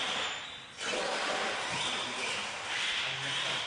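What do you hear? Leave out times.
Radio-controlled monster truck driving on a concrete floor: its motor and tyres make a noisy whir that swells and falls with the throttle.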